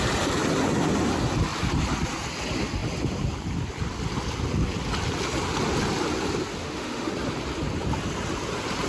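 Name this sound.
ocean waves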